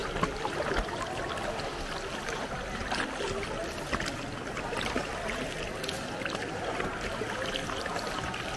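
Water gurgling and lapping around a sea canoe as it is paddled, with small scattered splashes and knocks.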